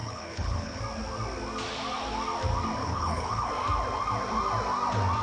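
Emergency-vehicle sirens: one yelping fast, about three rises and falls a second, over a second siren's slow wail that climbs about one and a half seconds in, holds, then slowly sinks.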